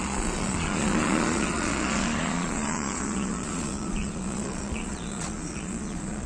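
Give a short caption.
Outdoor rural ambience.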